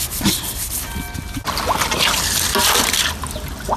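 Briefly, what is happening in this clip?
Pigs sloshing and splashing in a shallow water tray, in irregular bursts.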